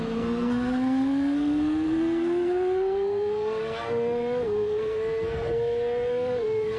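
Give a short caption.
2007 Yamaha R6's inline-four engine heard from onboard at racing speed, its pitch climbing under acceleration and sinking off the throttle into corners, with short sudden drops in pitch at the upshifts.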